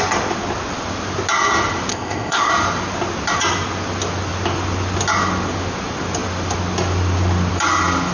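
1/8-inch Allen key clicking and clinking against small screws and the metal cover of a TV mount while the cover is fastened: a series of sharp metallic ticks at irregular intervals, each with a brief ring, the loudest about one and a half, two and a half and seven and a half seconds in.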